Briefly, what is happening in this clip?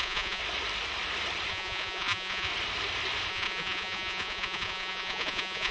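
Fast-flowing brook rushing over a stony bed.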